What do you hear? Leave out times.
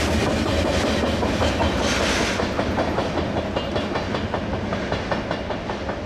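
A freight train of tank wagons, hauled by an SBB Cargo Re 484 electric locomotive, passes at close range.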